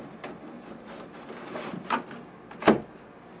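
Plastic air-conditioner dust filter being handled and fitted against the unit: a few light plastic clicks and knocks, the loudest about two and a half seconds in, over a steady hiss.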